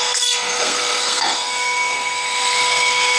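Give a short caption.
Dremel rotary tool running at a steady high whine while its bit grinds and deburrs the inside of a slotted aluminum tube.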